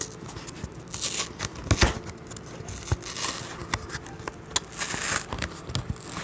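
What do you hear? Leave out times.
Irregular scraping, rustling and tearing of a cardboard box and its packaging being handled and opened.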